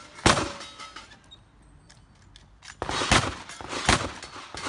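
Gunshots from a shooter on the firing line, each followed by a short echo. One shot comes about half a second in, then after a pause a quick string of about five shots begins around three seconds in.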